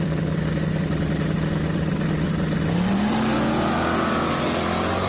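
Drag race cars on the start line: engines held at a steady high rev, then rising in pitch as the cars launch about two and a half seconds in and pull away down the track.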